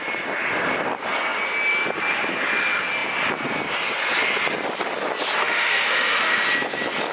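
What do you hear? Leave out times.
Airbus A320-200 airliner on final approach with gear down, its twin jet engines passing low overhead.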